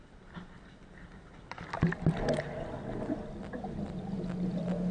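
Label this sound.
pouring water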